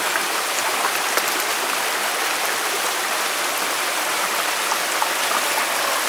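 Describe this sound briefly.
Shallow rocky stream rushing and splashing over boulders in small cascades, a steady water sound.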